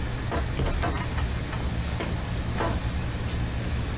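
Panini football trading cards flicked one at a time through the hands, giving faint, irregular light clicks and snaps about every half second.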